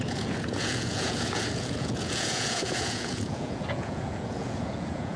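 Leaves rustling with a crackly texture, swelling for about a second in the middle, with a few faint clicks.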